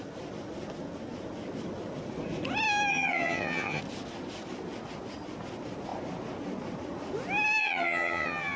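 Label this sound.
cat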